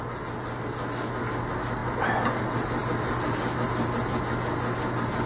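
Steel plane blade being honed on a wet water stone: rapid back-and-forth strokes make a steady, gritty scraping that gets stronger about halfway through.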